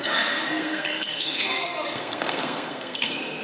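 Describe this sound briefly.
A handball bouncing on the wooden floor of a sports hall as it is dribbled and passed. Players' shouts and voices echo through the large hall around it.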